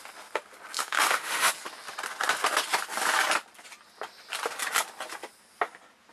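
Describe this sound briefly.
Stiff clear plastic blister pack of an action figure being handled and pried open.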